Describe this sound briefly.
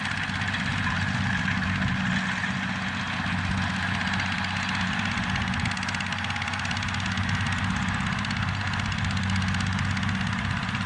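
Two-wheel walking tractor engine running steadily under load while pulling a trailer heavily loaded with rice sacks through soft, muddy field ground.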